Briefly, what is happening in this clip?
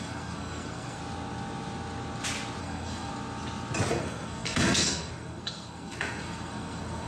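Kitchen clatter over a steady appliance hum.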